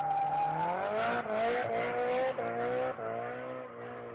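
Drift car's engine revving hard through a slide, its pitch climbing about a second in and then held high with a few brief dips, over screeching tyres.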